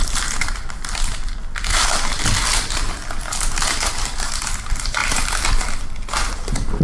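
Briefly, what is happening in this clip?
Shiny foil wrapper of an NFL trading card pack crinkling as it is handled and opened by hand.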